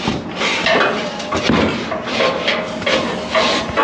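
A series of sharp metallic clanks and knocks, about six in four seconds, some with a short ring, as a steel propane tank is shoved into place under a gas griddle's side shelf and its valve and regulator fitting are handled.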